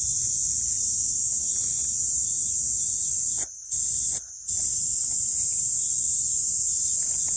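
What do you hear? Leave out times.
Cicadas singing in a dense, steady high-pitched buzz that briefly cuts out several times.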